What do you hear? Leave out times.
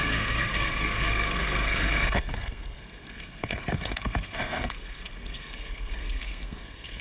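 Kawasaki 750 two-stroke jet ski engine driving a small jet boat, running steadily with its revs swelling and easing several times.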